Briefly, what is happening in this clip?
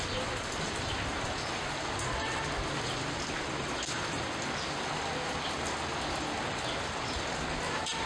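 Steady rain falling, with single drops now and then ticking sharply close by.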